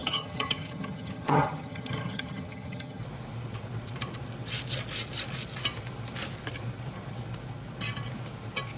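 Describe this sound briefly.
Large kitchen knife cutting and scraping through a goat's head on a plastic bag in a stainless steel sink, with crinkling plastic and small scraping clicks.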